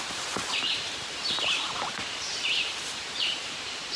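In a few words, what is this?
bird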